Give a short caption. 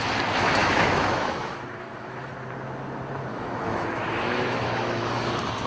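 Ford Fiesta R2 rally cars passing on loose gravel: two swells of tyre-on-gravel noise.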